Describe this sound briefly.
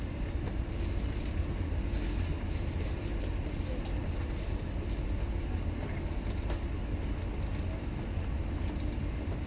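The engines of Sun Ferry's ferry 新輝叁 running with a steady low drone, heard from on board. Faint voices come through now and then.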